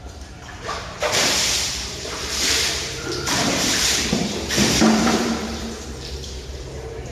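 Water thrown from a plastic bucket splashing over a scooter and onto a concrete floor. It starts about a second in, comes in four surges and dies away after about five seconds.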